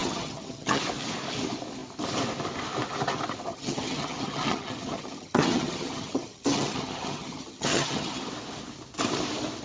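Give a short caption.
Hands rummaging in a cardboard shipping box: irregular rustling and scraping with scattered sharp knocks.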